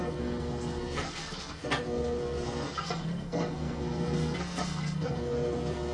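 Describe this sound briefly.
Old top-loading washing machine washing a duvet in water.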